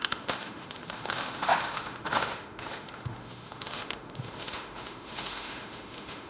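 Bouquet wrapping paper crinkling and crackling as it is folded and pressed around the flowers, in irregular bursts, the loudest just after the start.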